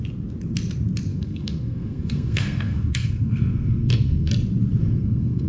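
A series of sharp metallic clicks from surgical instruments being handled during a horse castration, thickest in the middle of the stretch, over a steady low rumble.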